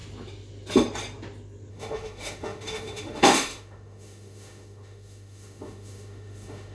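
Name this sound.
cookware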